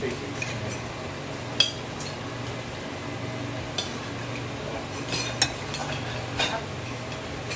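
Metal tongs and eating utensils clinking and scraping against a tabletop electric grill pan and dishes, in scattered sharp clicks a second or two apart, over a steady low hum.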